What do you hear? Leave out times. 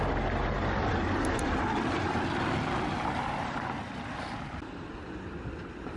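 A car driving past on a wet, slushy street.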